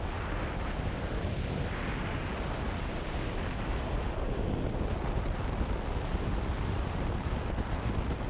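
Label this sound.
wind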